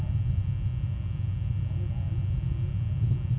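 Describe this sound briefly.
Steady low rumble of wind buffeting an outdoor camera microphone, loud and unbroken.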